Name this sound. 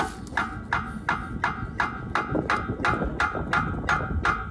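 ratchet wrench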